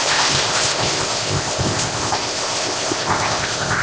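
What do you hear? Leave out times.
Hot water from a pot of boiled potatoes pouring through a clip-on silicone strainer into the sink.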